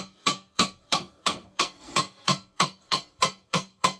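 Hammer blows in a fast, even rhythm, about three a second, on a bolt threaded onto the end of a mower roller's drive shaft, driving the shaft out through its bearing; each blow rings briefly.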